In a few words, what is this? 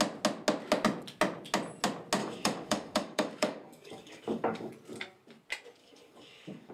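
hammer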